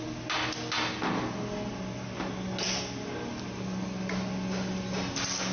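Sharp knocks and clicks of a plastic pneumatic valve body being fitted back together and screwed down with a screwdriver, four in quick succession, the last the loudest. Then short hissing spurts as water escapes at the valve's end-plug connection, whose O-ring is not sealing, over a steady low hum.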